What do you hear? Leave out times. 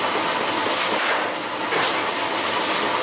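Wet, squelching hand-mixing of a thick kimchi batter in a large steel bowl, with a few sharp clicks.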